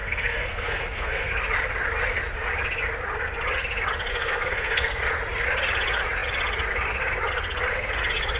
Base de sports et loisirs des Quinze sols, Zone de Loisirs des Quinze Sols, Blagnac, France - Ragondins et batraciens à la ripisylve #1
Très rapidement, après avoir posé ce piège à son pour la nuit, la vie sauvage de ce petit paradis de nature (en pleine Métropole toulousaine... sonouillard oblige...) reprend. Il n'aura pas été vain de venir en repérage quelques jours plutôt sans laisser les micros pour décider du meilleur endroit pour le faire. Et, en effet, les petites boules de poils que j'avais entrevu nager en nombre à la surface de l'étang, n'auront pas manqué de faire entendre leurs drôles de voix, pleine de candeur et d'émotion.
Usi Pro (AB) + Zoom F8